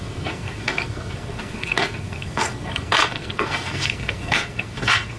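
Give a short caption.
A person eating close to the microphone: chewing and wet mouth smacks, with a fork clicking and scraping in plastic takeout containers.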